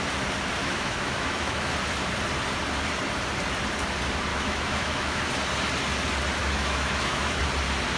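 Heavy rain falling steadily, an even hiss. Underneath it is a low rumble that grows stronger over the last few seconds, fitting traffic on the wet road.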